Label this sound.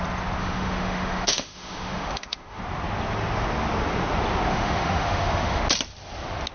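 BB pistol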